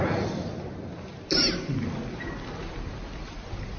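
A man coughs once, sharply, about one and a half seconds in.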